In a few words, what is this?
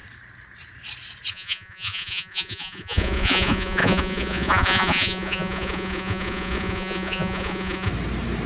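power tool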